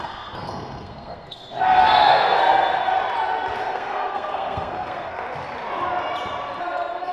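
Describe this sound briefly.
Live game sound from a basketball gym: a basketball bouncing on the hardwood under players' and spectators' voices echoing in the hall.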